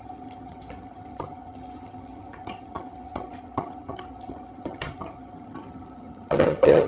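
Wooden spatula scraping and tapping thawed chopped spinach out of a stainless steel colander into a pot: scattered light taps and clicks, then a louder clatter near the end.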